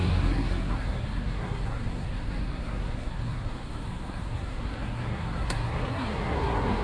太麻里街74-78號, Tavualje St., Taimali Township - Morning street
Morning street, Traffic sound, Bird cry, Seafood shop
Binaural recordings, Sony PCM D100+ Soundman OKM II
Taitung County, Taiwan, 1 April 2018